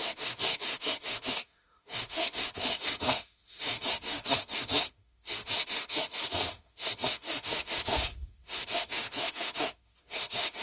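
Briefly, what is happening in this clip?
Wood being cut with a hand saw.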